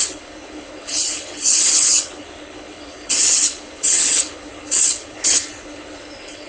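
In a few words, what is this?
airbrush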